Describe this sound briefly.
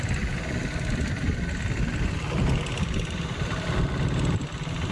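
Outboard motor on a small wooden boat running steadily under way, with a steady rush of wind and water noise over it.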